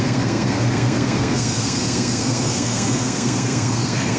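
R142 subway train standing at the station platform, its equipment giving a steady electric hum. About one and a half seconds in, a high hiss starts suddenly and carries on.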